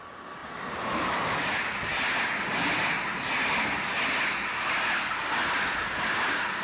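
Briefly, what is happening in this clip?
Passenger train of red-and-cream Austrian coaches passing close along a station platform at speed.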